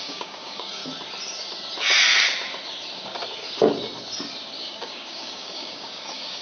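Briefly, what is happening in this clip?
Many birds chirping and calling in a dense, continuous chorus.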